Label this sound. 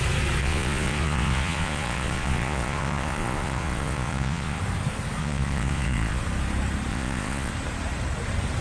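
deep frying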